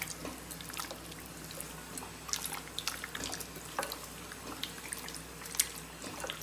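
Hands mixing fish steaks with thick, wet masala paste in a glass bowl: irregular soft squelches and small clicks of fingers and fish against the glass, over a low steady hum.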